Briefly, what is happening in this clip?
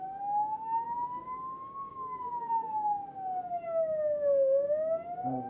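An emergency-vehicle siren wailing in slow, even rises and falls, with a cocker spaniel howling along to it.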